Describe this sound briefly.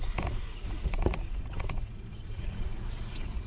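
Wind rumble on the microphone while a bicycle rides along a paved path.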